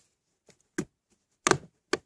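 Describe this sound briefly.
Plastic seat-rail bolt covers being pried and popped off with a plastic panel tool: a string of irregular sharp clicks and snaps.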